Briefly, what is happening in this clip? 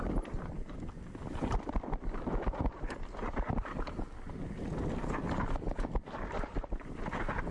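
Mountain bike riding fast down a dry dirt trail: tyres rolling over dirt and stones, with frequent knocks and rattles from the bike over bumps, and wind buffeting the microphone.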